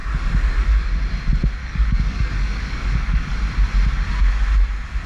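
Wind buffeting the microphone during a fast run down a groomed ski slope, a steady heavy rumble, over the hiss of sliding on packed snow.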